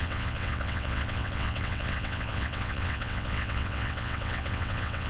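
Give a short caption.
Preet 987 combine harvester's six-cylinder diesel engine idling steadily with its valve cover off.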